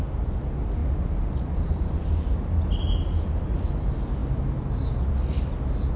Botanical Gardens, Madrid, closing time
World Listening Day, WLD